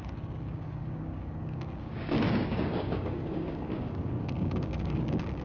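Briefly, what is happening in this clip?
Deep, steady rumbling like distant thunder.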